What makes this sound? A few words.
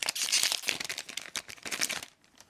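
booster pack wrapper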